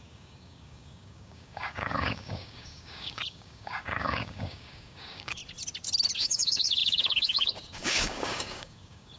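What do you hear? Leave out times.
A dog barking.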